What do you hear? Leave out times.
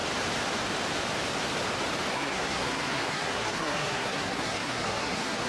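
Steady, unbroken rushing of Lingmala Falls' water.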